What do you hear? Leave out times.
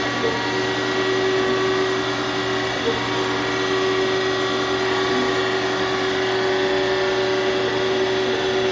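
Surface grinder running, its motors giving a steady whine with several constant tones that hold unchanged throughout.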